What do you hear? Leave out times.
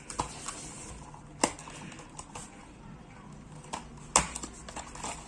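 Small cardboard earphone box being handled and pried open by hand: scattered clicks, taps and rustles of the packaging.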